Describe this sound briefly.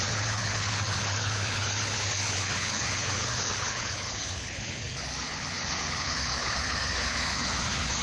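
Classic American cars' engines rumbling as they drive past one after another, the low rumble swelling and easing as each car goes by, over the murmur of a crowd.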